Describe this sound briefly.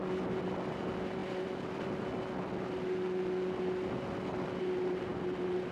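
RC plane's motor and propeller running steadily in flight, a constant droning tone mixed with wind rushing over the onboard camera's microphone.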